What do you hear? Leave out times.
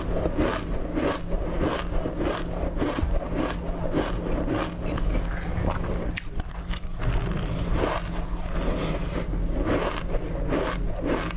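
Close-up chewing of a mouthful of dry black seeds: a dense, continuous run of crisp crunches and crackles. A spoon scrapes through the seeds in the tray now and then.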